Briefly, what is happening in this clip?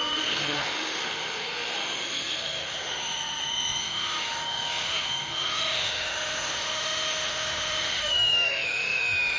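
Radio-controlled helicopter in flight: a steady high-pitched whine from its rotor and drive that shifts a little in pitch as it manoeuvres.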